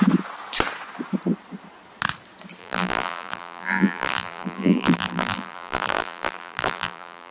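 Rapid-fire Roman candles firing: an irregular run of sharp pops, about two or three a second, each star launching with a low thump.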